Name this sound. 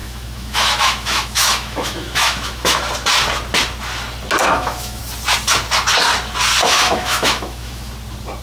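handling noise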